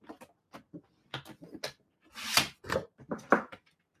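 Cardstock being scored and handled on a paper trimmer. Light taps and clicks lead to a short scraping slide just past halfway, typical of the scoring blade drawn along its track. A cluster of knocks follows as the trimmer is moved aside.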